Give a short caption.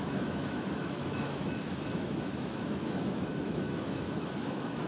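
Mixed freight train's cars rolling steadily past.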